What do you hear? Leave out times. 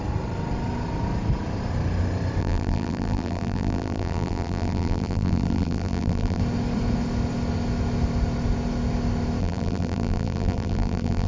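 Trane XV20i variable-speed air conditioner's outdoor unit ramping up after start-up: a low mechanical hum that grows louder.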